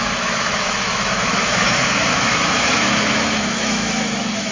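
Diesel engine of a Mercedes-Benz fire engine running steadily with a low hum as the truck drives slowly away.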